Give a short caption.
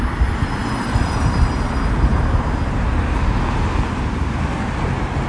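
Town street traffic: cars passing and running, heard as a steady noisy wash with a heavy low rumble.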